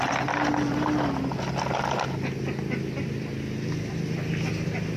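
Plastic toy trucks knocking and clattering as they are pushed around and set down in dirt, with a run of sharp clicks in the first two seconds or so and then quieter handling. A steady low hum runs underneath.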